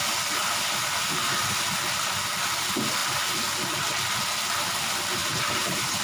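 Tomato and onion wedges sizzling in a hot wok with a steady hiss as they are stir-fried and tossed with a spatula.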